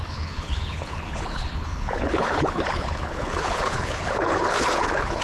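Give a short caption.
Shallow stream running steadily over a rocky bed.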